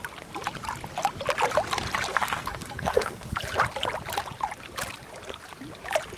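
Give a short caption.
Wind-driven waves lapping and splashing against a rocky shore.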